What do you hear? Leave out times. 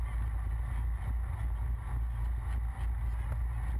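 Honda Rancher ATV running at a steady cruising speed on a dirt road, a loud low rumble with a faint steady whine above it.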